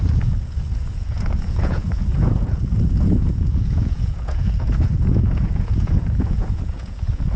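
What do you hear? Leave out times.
Mountain bike descending a rough dirt trail at speed: wind buffeting the helmet-mounted camera's microphone over a steady low rumble of tyres on dirt, with frequent sharp knocks and rattles as the bike hits bumps.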